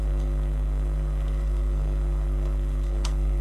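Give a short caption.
Steady electrical mains hum with a ladder of overtones, picked up by the recording chain, with a few faint clicks.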